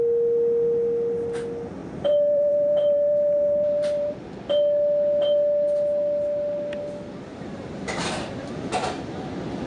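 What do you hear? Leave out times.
2007 Siemens Blue Line subway car with GE traction motors running on the rails with a steady rumble.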